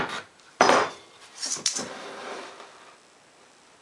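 A homemade wooden tailstock with a bolt-and-nut live center is handled and set down on a wooden lathe bed: three sharp wood-and-metal knocks and clinks in the first two seconds, the middle one loudest. A softer scraping follows as it is slid into place.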